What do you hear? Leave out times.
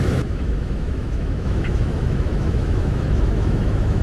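Outdoor ambience at dawn: a steady low rumble.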